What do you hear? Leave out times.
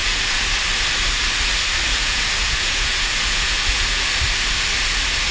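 Waterfall in the Kesselbach gorge splashing down the rock face into its pool: a steady rushing hiss.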